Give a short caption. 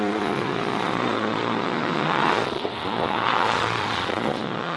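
Porsche 718 Cayman's turbocharged flat-four engine revved up and down repeatedly through its sport exhaust at standstill.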